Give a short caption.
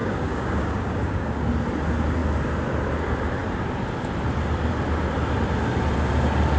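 Steady city street traffic noise from cars passing.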